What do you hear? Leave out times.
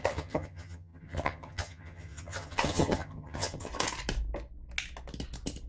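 Clear plastic blister pack being cut open with a knife and pried apart: irregular crackling, crinkling and sharp plastic clicks.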